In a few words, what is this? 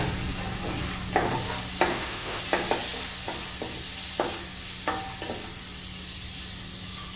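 stir-frying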